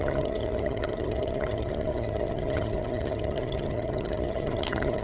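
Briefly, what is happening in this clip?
Bicycle rolling along a rough asphalt path, heard from a camera riding on the bike: a steady rumble of tyres and wind under a steady hum. A few sharp clicks or rattles stand out.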